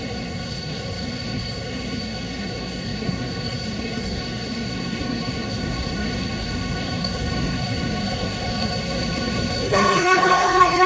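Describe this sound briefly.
Freight train hauled by a TEM2 diesel-electric locomotive approaching, its running noise growing steadily louder.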